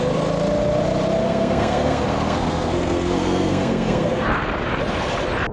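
Go-kart's small gas engine running under throttle, its pitch climbing steadily for about four seconds and then dropping off as it eases back.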